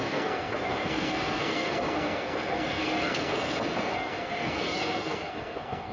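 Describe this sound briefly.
Freight train hauled by a JR Freight EF66 electric locomotive passing close by, the container wagons' wheels clattering rhythmically over the rail joints, while a level-crossing alarm bell rings steadily.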